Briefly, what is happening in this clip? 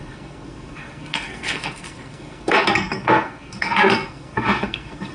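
Seasoning being shaken out of a spice container onto fish fillets.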